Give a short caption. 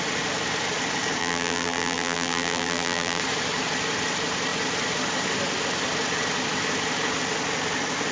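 High-speed braiding machines running: their bobbin carriers circling give a loud, even mechanical din with a constant hum running through it.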